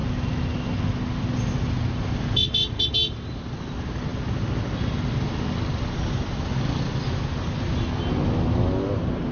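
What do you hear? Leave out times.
Slow-moving city traffic heard from a motorcycle: a steady low rumble of engines and road noise.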